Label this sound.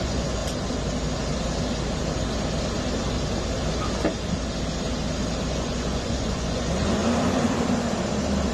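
van engine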